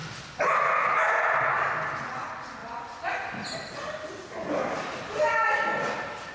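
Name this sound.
dog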